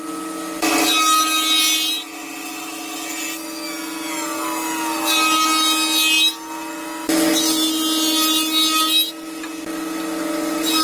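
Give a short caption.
Spindle moulder (wood shaper) running with a steady hum and cutting wood in repeated passes.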